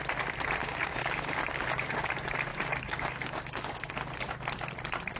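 Outdoor crowd applauding, a dense patter of many hands clapping that thins out slightly toward the end.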